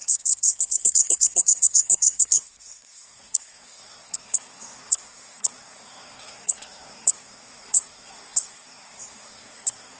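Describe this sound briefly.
Small songbird singing.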